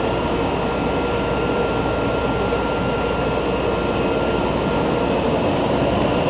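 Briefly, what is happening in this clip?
Komori Lithrone 628 six-colour sheetfed offset press running with a steady mechanical hum and a few held tones.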